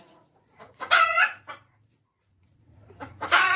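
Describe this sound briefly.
Domestic hen cackling over and over.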